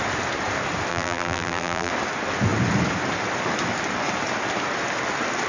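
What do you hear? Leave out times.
Heavy rain pouring steadily onto a flooded street and pavement, a continuous dense hiss.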